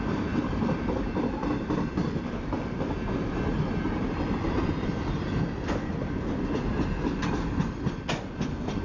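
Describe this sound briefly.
Freight train of container flatcars rolling past close by: a steady, loud rumble of steel wheels on rail with the clickety-clack of wheels crossing rail joints.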